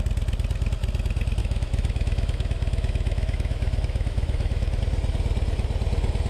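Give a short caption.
Harley-Davidson 103-cubic-inch fuel-injected Twin Cam V-twin idling steadily through chrome staggered exhaust pipes, with a deep, even pulse.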